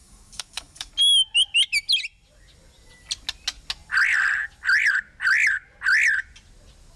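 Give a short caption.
White-rumped shama singing loudly.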